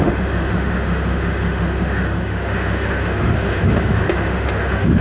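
Safari vehicle's engine idling steadily, a low even hum, with a couple of faint clicks near the end.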